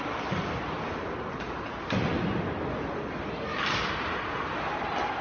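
Ice hockey play in a rink: a few sharp knocks of puck and sticks against boards and ice, about two seconds apart, the one about three and a half seconds in longer and hissier, over a steady murmur of the arena.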